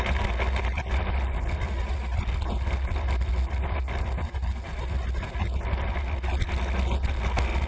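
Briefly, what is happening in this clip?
Steady wind rumble and road noise on the microphone of a camera moving along a road, with cars passing close by.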